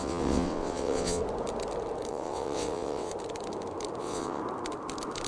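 Fireplace crackling, with frequent small sharp pops and snaps over a steady rushing noise of blizzard wind.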